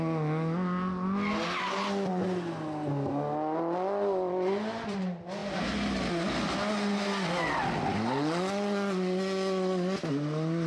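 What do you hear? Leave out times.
Rally car engines revving hard and climbing through the gears, the pitch dropping away again and again on lift-off and downshifts for the bends, with tyre squeal.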